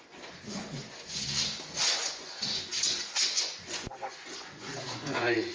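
Alaskan malamutes play-fighting: a run of irregular growls and rough vocal grumbles, with a higher-pitched whine near the end.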